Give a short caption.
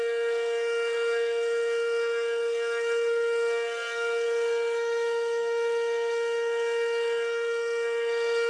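Werden Electric B-115 omnidirectional warning siren sounding the steady Full Alert signal: one loud, unwavering held tone rich in overtones.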